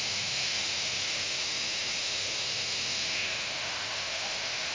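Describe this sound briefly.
Compressed-air gravity-feed paint spray gun spraying paint.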